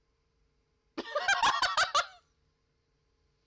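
A woman's short, loud burst of laughter: five or six quick pulses over about a second, starting about a second in.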